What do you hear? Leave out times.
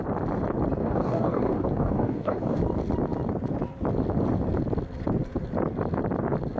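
Wind buffeting the microphone of a camera on a moving bicycle.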